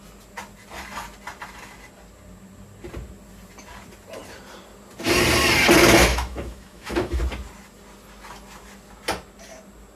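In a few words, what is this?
cordless drill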